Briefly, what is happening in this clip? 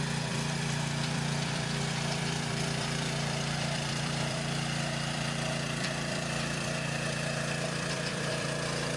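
Small engine of a Jansen RD-500 tracked mini dumper running steadily as the machine drives on its tracks with the front blade down.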